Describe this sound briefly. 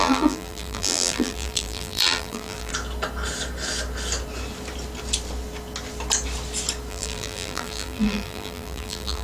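Metal spoon and chopsticks clinking and scraping against a stainless steel pan while eating ramen.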